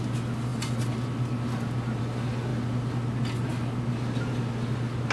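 Steady low hum of room background noise, with a few faint clicks and taps as parts are handled inside the unpowered 3D printer's build chamber, the sharpest one near the end.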